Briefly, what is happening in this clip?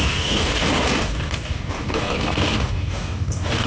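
Traxxas TRX-4 RC crawler on Traxx tracks driving over rocks: an electric motor and drivetrain whine that rises and falls with the throttle, with frequent clicks and knocks as the tracks and chassis strike rock.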